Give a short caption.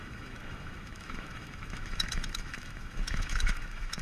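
Mountain bike rolling down a rough dirt singletrack: a steady rumble and rattle from the tyres and bike over the trail, with wind on the microphone.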